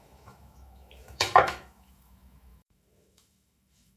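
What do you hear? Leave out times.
Kitchenware clattering on a countertop.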